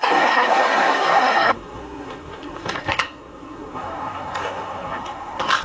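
Metal lathe cutting a mandrel blank, a steady machining whir that cuts off suddenly a little under two seconds in. Then a quieter steady hum, with a few sharp clicks and knocks as the toolpost's clamping lever is worked.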